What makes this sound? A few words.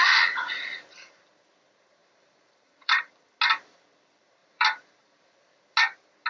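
clicks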